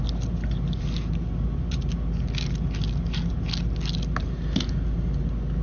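Torx driver working the small screws of linen micarta knife handle scales: scattered faint clicks and scrapes of metal bit against screw head, with one sharper click near the end, over a steady low hum.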